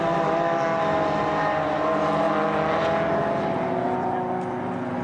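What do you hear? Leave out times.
A pack of circuit-racing saloon cars passing, many engines revving up and down through the gears at once.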